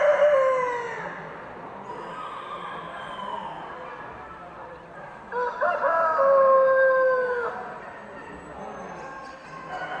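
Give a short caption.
Roosters crowing.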